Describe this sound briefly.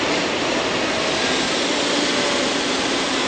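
Faith2 Pro quadcopter drone hovering a couple of metres up, its propellers giving a steady hum over a rushing hiss.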